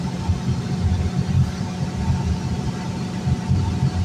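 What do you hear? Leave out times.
Bulldozer's diesel engine running steadily, heard from inside the cab as a low rumble with a faint steady whine.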